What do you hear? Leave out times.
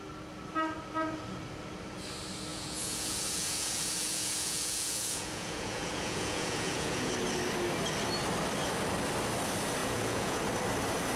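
A train passing close by at speed.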